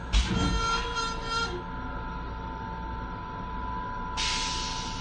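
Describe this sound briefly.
Steady hum and rumble of a Long Island Rail Road M7 electric railcar, heard from inside its small restroom. Several short hisses come over it.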